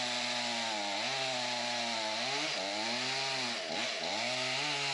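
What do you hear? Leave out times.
Chainsaw cutting through a fallen tree trunk, in two long cuts with its engine pitch wavering up and down under load.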